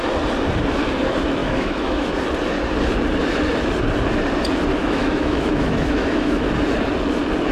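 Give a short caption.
Scott Scale 990 mountain bike rolling along rough, patched asphalt: a steady tyre hum with wind buffeting the camera microphone in low gusts, and a few short sharp knocks from bumps in the road.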